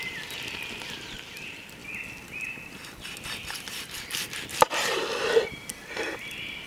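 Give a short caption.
Birds chirping and singing in a forest.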